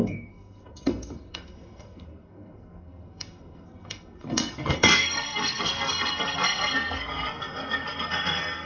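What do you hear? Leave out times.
Cutlery and crockery clinking several times.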